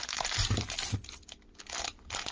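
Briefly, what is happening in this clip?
Thin clear plastic packet crinkling and crackling as it is handled and torn open by hand.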